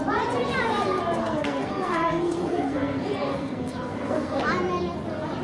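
Children's voices calling out and chattering as they play, high-pitched and overlapping.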